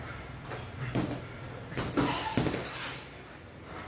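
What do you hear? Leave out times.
Boxing gloves landing punches during sparring: irregular thuds and slaps, several in quick succession, with gaps between exchanges.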